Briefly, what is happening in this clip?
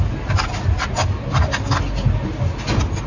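Plastic clicks and knocks of a toy airplane's battery compartment being opened, AA batteries being fitted and the cover snapped back, with low handling rumble of the toy's plastic body.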